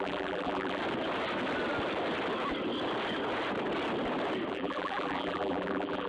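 Loud, steady wind buffeting the microphone on a tower swing ride circling high in the air.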